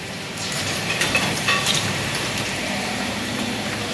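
Steady busy-kitchen background noise, a constant rush with a low hum under it, with a few light clinks of china plates on the steel pass.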